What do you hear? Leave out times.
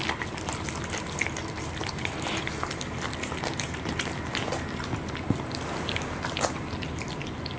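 Cat chewing and lapping raw salmon.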